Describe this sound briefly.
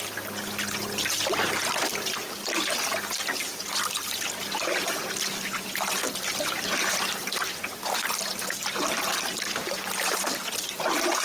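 Canoe paddle strokes in sea water.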